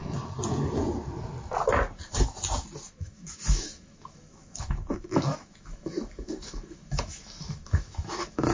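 Large cardboard shipping carton being handled and tipped onto its side while the boxed game inside is slid out: cardboard scraping and rubbing, with a series of knocks and bumps.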